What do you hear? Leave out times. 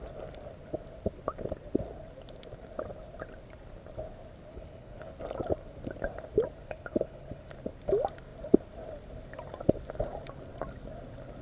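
Muffled underwater sound through a camera's waterproof housing: a steady low drone with irregular gurgles, pops and clicks of water and bubbles.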